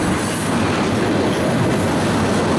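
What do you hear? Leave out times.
Freight train of tank cars and steel coil cars rolling past at close range: a steady, loud rumble of steel wheels on rail, with scattered clicks and clacks as the wheel sets pass over the rail.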